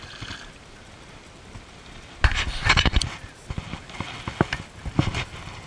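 A burst of hollow knocks and clatter about two seconds in, then a few scattered clicks and taps, from fishing tackle being handled in a small boat.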